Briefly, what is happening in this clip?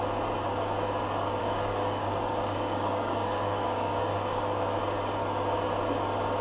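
Hoover A8506 washer-dryer running during a cotton rinse: an even, unchanging mechanical hum with a low drone under it.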